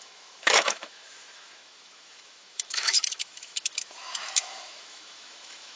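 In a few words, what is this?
flaring tool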